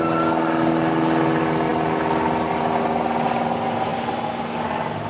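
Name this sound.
burning truck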